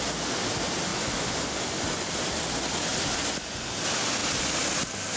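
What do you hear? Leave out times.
Waterfall and creek whitewater rushing.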